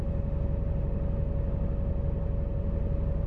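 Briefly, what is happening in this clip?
Cabin noise of a MAZ-206.945 city bus running at a steady speed: a low drivetrain rumble with one steady whine.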